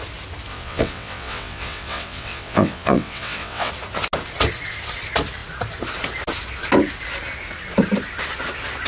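Irregular wooden knocks and thuds, about eight in all, some in quick pairs, as wooden poles are handled and set upright into a packed dirt floor.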